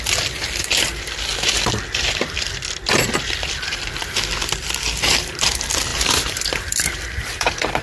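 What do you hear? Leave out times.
Irregular metallic clicks and knocks of hand-tool work on a scooter, metal tools and a socket ratchet clinking against its frame and plastic covers.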